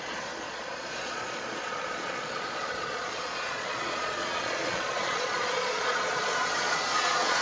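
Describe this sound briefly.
Steam locomotive 35028 Clan Line, a rebuilt Southern Railway Merchant Navy class Pacific, running slowly into the station with a steady hiss. It grows louder as it comes alongside.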